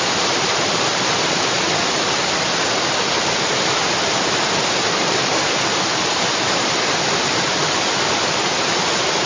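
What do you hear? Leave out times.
Steady, unchanging rushing noise with no distinct events in it.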